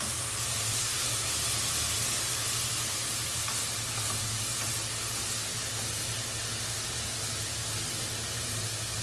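Chopped onions sizzling as they fry in hot oil in a non-stick pan while being stirred, a steady hiss with a few faint ticks of the stirring, over a low steady hum.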